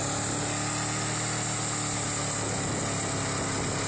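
Two Ford 4x4 pickups, a 1978 and a 2008, pulling against each other bumper to bumper, engines running hard at high revs with tyres spinning in the dirt. The sound is loud and steady.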